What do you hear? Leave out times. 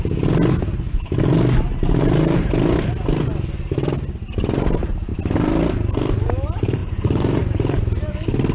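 ProTork TR100F mini motorcycle engine running close up, revving up and down repeatedly as it is ridden.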